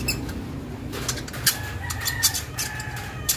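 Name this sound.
rooster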